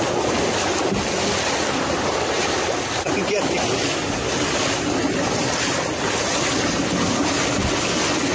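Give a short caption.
Shallow river water rushing and splashing around legs wading and a wooden dugout canoe being pushed upstream through it, with wind buffeting the microphone.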